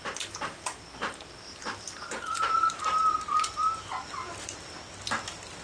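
Small sharp clicks and taps of fingers mixing rice against steel plates, over a faint steady high whine. About two seconds in, a wavering whistled call lasts nearly two seconds.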